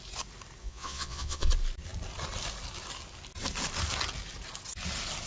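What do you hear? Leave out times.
Disposable-gloved hands rounding soft whole wheat bread dough in a wooden bowl: gloves rustling and crinkling and dough squishing and patting.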